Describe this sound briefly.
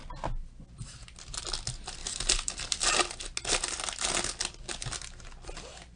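Foil wrapper of a Topps Chrome card pack being torn open and crinkled by gloved hands.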